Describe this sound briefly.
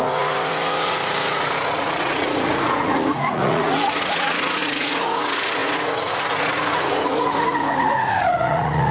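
An 800 wheel-horsepower dually race truck doing a burnout, loud.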